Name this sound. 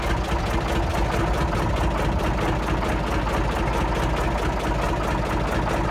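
tractor engine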